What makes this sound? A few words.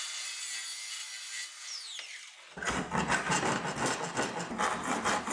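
saw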